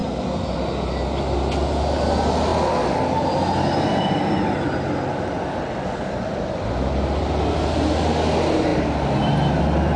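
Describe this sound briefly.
City buses driving past close by.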